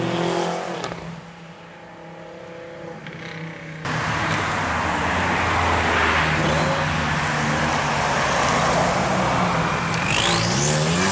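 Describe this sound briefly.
A string of sports cars accelerating hard, one after another, in separate clips joined by sudden cuts. Engines rev up repeatedly and drop at each shift.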